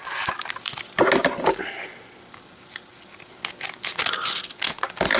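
Naruto trading-card booster pack wrapper crinkling and tearing open as it is handled, in short rustles and crackles, with louder bursts about a second in and near the end.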